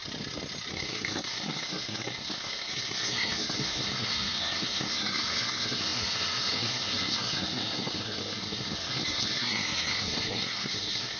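Farm tractor's engine running steadily under load, with a dense rough rattle, while the tractor is bogged down in deep mud with its front end lifting.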